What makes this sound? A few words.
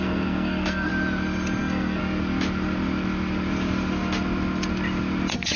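nail gun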